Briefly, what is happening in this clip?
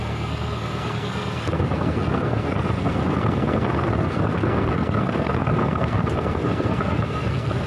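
A small wooden fishing boat's inboard engine running steadily under way, with wind and waves against the hull.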